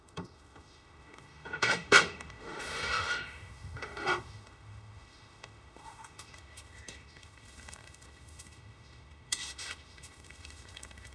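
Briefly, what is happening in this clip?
Glass jars and metal twist-off lids clinking and knocking as the jars are handled and capped: scattered light clicks.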